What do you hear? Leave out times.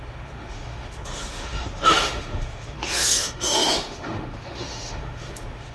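A person breathing hard after a set of dumbbell curls.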